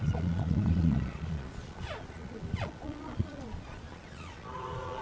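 A young Khillar calf bawls once near the end, a drawn-out call held steady for about a second and a half, while it is restrained for nose piercing. A low rumble runs through the first second.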